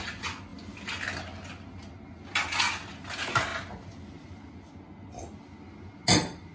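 Clinks and clatters of knives and other small items being picked up and put down on a bathroom counter. The clatters come as several separate knocks, the sharpest about two-thirds of the way through.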